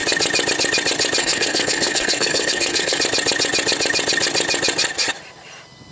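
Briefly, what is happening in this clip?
Spark plug out of the 2.0 engine of a 2017 Hyundai Elantra, held in its coil and grounded, snapping in a rapid, even train of sparks while the engine runs.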